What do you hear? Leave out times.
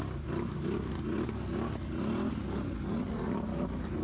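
ATV engine revving hard under load while churning through a deep mud hole, its pitch rising and falling again and again with the throttle.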